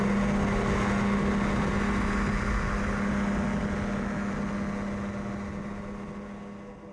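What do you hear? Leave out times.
Rotax 503 two-stroke twin engine and propeller of a powered parachute throttling up.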